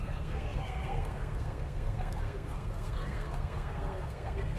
Ketagalan Boulevard, Taipei - Ketagalan Boulevard
Ketagalan Boulevard, Distant election propaganda speeches, Rode NT4+Zoom H4n
中正區 (Zhongzheng), 台北市 (Taipei City), 中華民國, 10 December